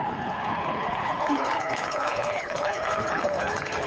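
Several voices shouting and calling at once on a lacrosse field, some calls held long and sliding in pitch, with scattered sharp knocks in between.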